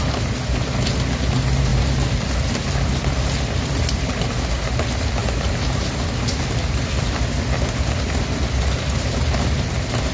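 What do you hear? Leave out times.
Steady rain falling, an even hiss with scattered drops ticking through it and a few slightly louder single drops.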